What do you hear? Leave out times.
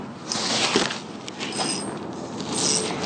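Spinning reel being worked against a hooked pink salmon: the reel's mechanism whirs in several short bursts as line is fought in and out.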